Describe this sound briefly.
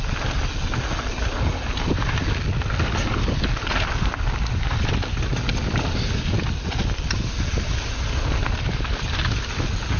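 Wind buffeting the microphone over the rush of mountain-bike tyres rolling on a dirt and gravel trail at speed, with short rattles and knocks as the bike goes over bumps.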